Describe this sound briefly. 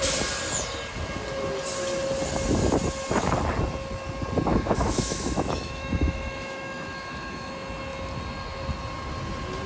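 Sheffield Supertram Siemens-Duewag articulated tram running past on the track: a steady electric whine over the rumble of wheels on rail.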